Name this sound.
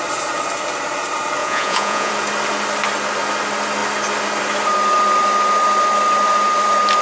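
shop machine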